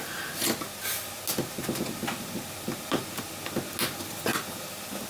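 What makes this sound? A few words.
iPod handling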